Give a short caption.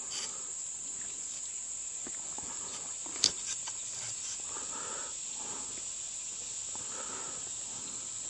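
Steady high-pitched drone of summer insects.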